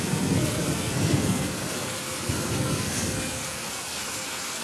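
Thunder rumbling over steady rain hiss, with the heaviest rolls in the first second and a half, then fading out.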